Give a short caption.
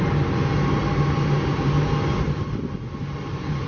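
Boeing 777-300ER's twin GE90 turbofans at takeoff thrust through the takeoff roll and liftoff.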